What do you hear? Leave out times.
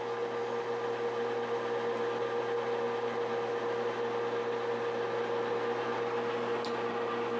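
Metal lathe running with the carriage under fast power feed, turning a taper dry: a steady motor-and-gear hum with one strong pitch, with three faint ticks scattered through it.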